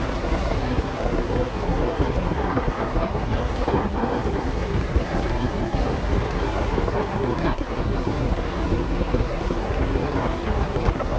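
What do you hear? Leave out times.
Go-kart running at racing speed, heard from a camera mounted on the kart: a steady motor note that rises and falls through the corners over a heavy rumble of vibration.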